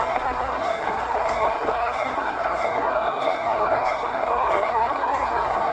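Locomotive running steadily while switching cars, an even rumble and hiss with no change in pace.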